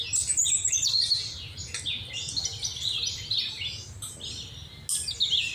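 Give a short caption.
Many small birds chirping and calling, short quick chirps overlapping throughout.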